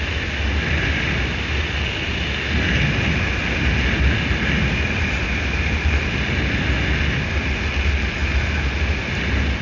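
Bicycle riding along a tarmac path at speed: steady wind rumble on the GoPro's microphone with an even hiss of tyres rolling on tarmac.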